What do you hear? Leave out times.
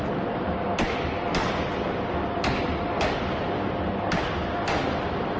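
Forging hammer striking a red-hot anchor chain link.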